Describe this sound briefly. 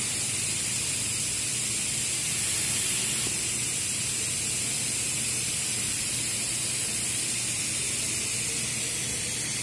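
Steady hiss of rushing air with a low hum underneath, in a sandblasting room where no blasting is being done.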